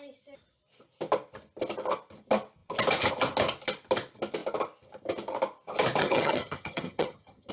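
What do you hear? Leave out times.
Hard plastic sport-stacking cups clattering in rapid bursts of clicks and clacks as they are stacked up into pyramids and swept back down, with brief pauses between sequences.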